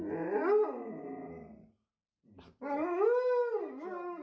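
Alaskan malamute 'talking': wavering, howl-like vocalising that rises and falls in pitch. It breaks off briefly about two seconds in, then comes back as a louder drawn-out howl that rises and falls.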